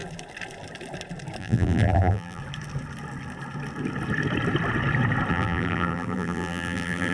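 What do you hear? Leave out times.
Underwater sound inside a diving camera housing: a steady low rumble with the gurgle of scuba divers' exhaled bubbles.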